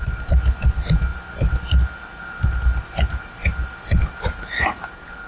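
Typing on a computer keyboard: a run of irregular, light keystroke clicks, with a short pause about one and a half seconds in.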